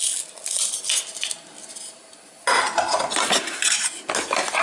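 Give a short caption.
Wooden toy food pieces clacking and rattling against each other in a plastic bowl.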